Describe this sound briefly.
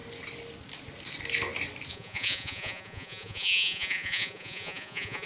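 Grated cassava being wrung by hand in a cloth over a basin, its liquid dripping and trickling into the water in irregular spurts as the juice is pressed out.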